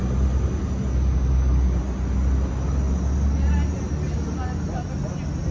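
Road traffic on a city street: a steady low rumble of passing vehicles that eases off about four seconds in, with faint voices of people walking nearby.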